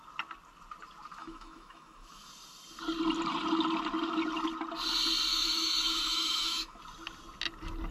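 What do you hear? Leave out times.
Scuba diver breathing through a regulator underwater.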